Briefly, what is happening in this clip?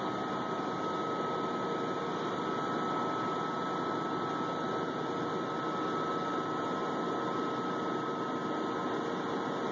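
Helicopter in cruising flight heard from inside the cabin: a steady drone of engine and rotor with a thin high whine running through it.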